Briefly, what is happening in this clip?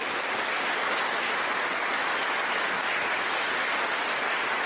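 Audience applauding.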